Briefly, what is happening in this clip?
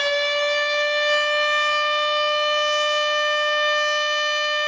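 American Signal OM-120 omnidirectional siren sounding its one-minute alert.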